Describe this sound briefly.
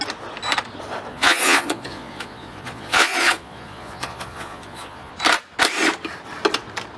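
Tools working the valve cover bolts off a 3800 supercharged V6, one bolt after another.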